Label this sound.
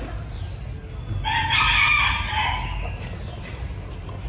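rooster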